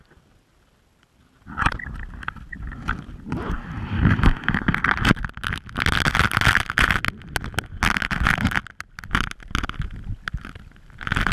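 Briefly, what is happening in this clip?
Underwater GoPro in its housing scraping and knocking against a mussel-encrusted dock wall, with water rushing past it, heard muffled through the housing.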